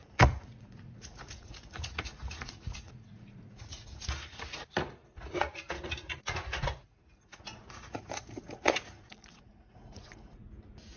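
Kitchen handling sounds: a string of clinks, knocks and rattles of cookware, containers and utensils, with the sharpest knocks near the start and again about eight and a half seconds in.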